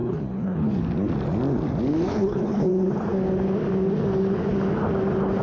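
Sea-Doo race jet ski's four-stroke Rotax engine under way: its pitch dips and rises several times in the first couple of seconds over the chop, then holds steady at high revs. The rush of water and spray runs underneath.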